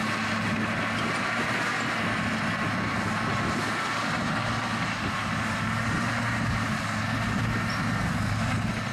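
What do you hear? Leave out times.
Caterpillar 963C track loader working: its diesel engine runs steadily along with the clatter of its steel tracks.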